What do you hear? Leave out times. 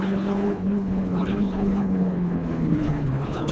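Renault Clio N3 rally car's four-cylinder engine, heard from inside the cabin, running hard at high revs.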